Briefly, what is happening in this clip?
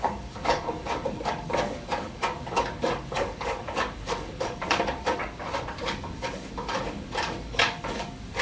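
Gas tank being shifted and knocked about on its steel tube bracket: a long run of sharp knocks and rattles, the louder ones leaving the metal ringing briefly.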